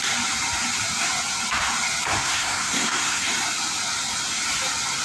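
Beef cooking in sauce in a covered pan: a steady sizzling hiss, with a few soft pops and clicks in the first half.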